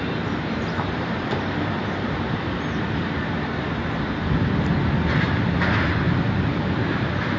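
Steady hum of city traffic. A louder, deeper rumble sets in about four seconds in, like a heavy vehicle passing.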